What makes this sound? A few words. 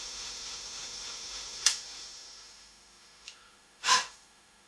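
lathe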